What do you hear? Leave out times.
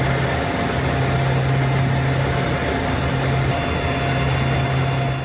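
Aircraft cabin noise.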